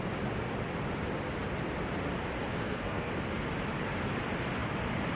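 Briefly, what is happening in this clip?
A waterfall's water rushing, a loud, steady, unbroken noise.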